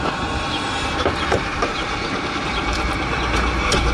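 Refuelling at a service station: a steady low background with several light clicks and knocks, and a low rumble that grows a little near the end.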